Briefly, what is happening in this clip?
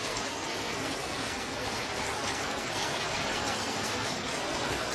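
Torrential downpour: heavy rain falling as a steady, even hiss without breaks.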